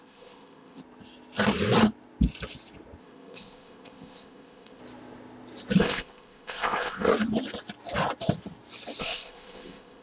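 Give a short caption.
Cardboard box being opened and handled by hand: a string of separate rustles and scrapes as the tape gives, the flaps are pulled back and the boxed helmet inside is moved.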